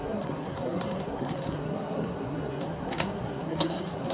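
Scattered light clicks and crinkles of raw asparagus spears being turned by hand on a foil-lined baking sheet, over a steady low hum.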